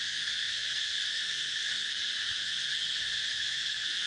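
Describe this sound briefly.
A steady, unbroken insect chorus droning at a high, even pitch without let-up.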